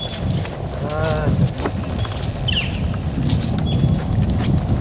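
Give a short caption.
Hoofbeats of a horse cantering on sand arena footing.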